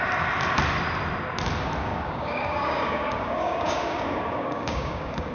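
Basketballs bouncing on a gym floor and coming off the backboard and rim during shooting practice: an irregular string of sharp thuds.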